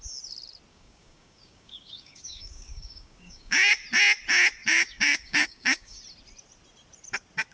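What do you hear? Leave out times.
Live decoy hen duck quacking in two runs of loud quacks in quick succession.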